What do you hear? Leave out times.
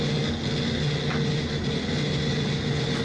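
Steady low mechanical hum with a faint high whine above it. The lower tone drops out and returns a few times.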